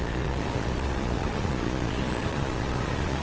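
Steady low hum with an even rushing noise throughout, the constant background of the room.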